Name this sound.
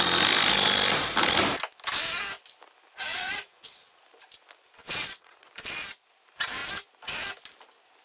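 drill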